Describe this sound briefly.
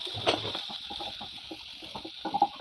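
Chopped onion, green chilli and curry leaves frying in hot oil in a non-stick pan with a steady sizzle, stirred by a wooden spatula that scrapes and taps against the pan now and then.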